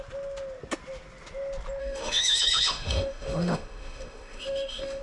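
A horse whinnies once about two and a half seconds in, a short quavering call, over the low thuds of hooves on a dirt trail. A faint short squeak repeats about twice a second.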